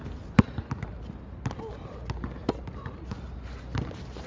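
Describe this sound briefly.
A basketball bouncing on an outdoor hard court.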